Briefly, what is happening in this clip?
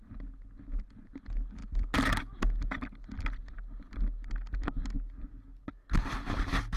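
Snow crunching and scraping with close handling noise as a person moves through deep snow, the camera rubbing against snow and clothing.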